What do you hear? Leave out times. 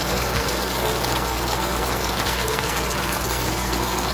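Lamb tibsi sizzling and bubbling in a frying pan: a steady hiss with fine pops.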